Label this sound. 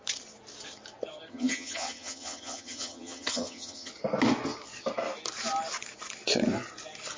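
card pack wrapper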